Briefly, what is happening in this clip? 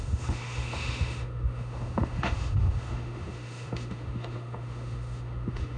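Paper gift bag and tissue paper rustling and crinkling as a hand rummages inside.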